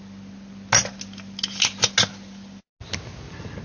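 A spring-loaded desoldering pump firing: one sharp snap about a second in, then a few fainter clicks, over a faint steady low hum. The pump is clearing solder from stepper-motor holes in a circuit board.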